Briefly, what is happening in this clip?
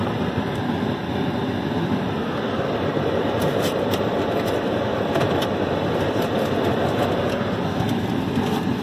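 Automatic tunnel car wash heard from inside the car: a steady rush of water spray over the body and glass.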